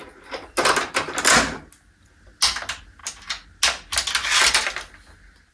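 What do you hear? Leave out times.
Hotel room door hardware being worked: the lever handle and thumb-turn lock click and knock.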